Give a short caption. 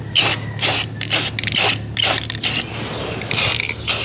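Aerosol spray-paint can at work on an engine block.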